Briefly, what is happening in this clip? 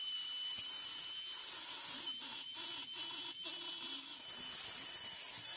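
Dremel rotary tool running at high speed, drilling and cutting through a plastic trim panel, a steady high-pitched whine with the cutting noise coming and going as the bit works the plastic.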